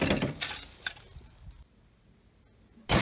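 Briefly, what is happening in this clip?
Shots from a crude homemade blow-forward rifle test bed with a .45-70 barrel, held in a vise.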